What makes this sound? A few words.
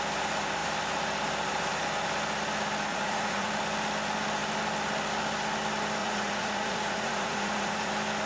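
hoist engine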